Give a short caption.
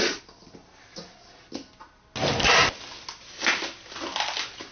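A man puffing and blowing breath through pursed lips in several short noisy gusts.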